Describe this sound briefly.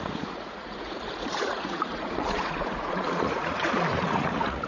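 Water rushing and splashing around a plastic sit-on-top kayak running a shallow riffle, swelling and easing with the paddle strokes.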